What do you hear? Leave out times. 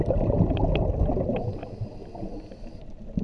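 A scuba diver breathing through a regulator, heard from the diver's own camera underwater.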